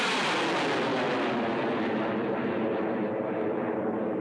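Liquid-propellant rocket engine burning alcohol fuel with nitrous oxide oxidizer, firing at full thrust as the rocket climbs away just after liftoff. The roar is loud and steady, with tones sweeping downward through it, and its highest hiss thins out about two seconds in.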